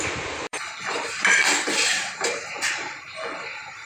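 Metal spoon stirring milk in a stainless steel pot, clinking and scraping against the pot's sides in a run of strokes, loudest about one and a half seconds in.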